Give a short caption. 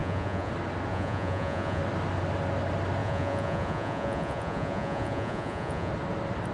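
Steady engine hum and tyre-on-road noise from a vehicle cruising along a paved road, heard from inside the cab.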